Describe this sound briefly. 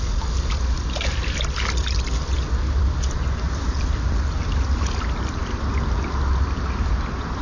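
Water trickling and dripping off a wet cast net as it is gathered up and lifted out of the water.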